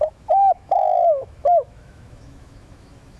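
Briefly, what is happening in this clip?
Spotted dove cooing close by.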